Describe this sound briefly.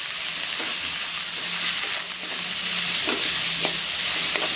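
Ground red chilli paste frying with sliced shallots and garlic in hot oil in a stainless steel wok: a steady sizzle, with a wooden spatula scraping and tapping the pan now and then as it is stirred.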